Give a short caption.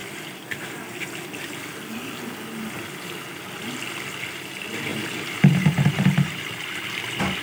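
Tap water running in a steady stream into a plastic bowl of uncooked rice, rinsing the rice.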